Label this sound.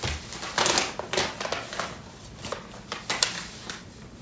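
paper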